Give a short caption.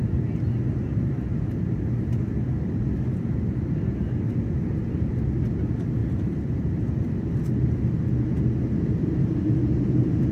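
Cabin noise of an Airbus A330-900neo landing.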